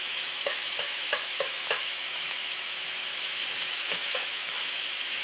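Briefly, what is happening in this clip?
Food frying with a steady sizzle, over which a utensil clicks and knocks irregularly against the cooking surface as the food is stirred and turned.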